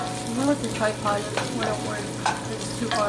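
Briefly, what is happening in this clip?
Sliced onions sizzling in hot olive oil in a pot while being stirred with a wooden spoon.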